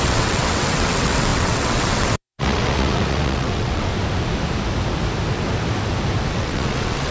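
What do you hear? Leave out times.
Waterfall.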